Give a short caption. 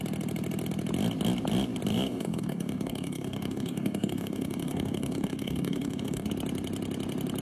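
Engine of a large-scale RC aerobatic airplane running on the runway.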